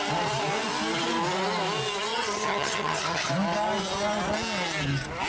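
Several gas-powered 1/5-scale RC off-road trucks racing, their small two-stroke engines buzzing and revving up and down over one another.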